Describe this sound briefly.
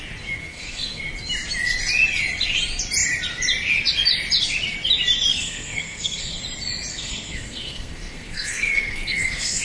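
Many small birds chirping at once: a dense, continuous chorus of short, high chirps and quick twitters.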